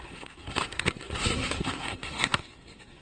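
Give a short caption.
Handling noise from an action camera being picked up: a few faint scattered clicks.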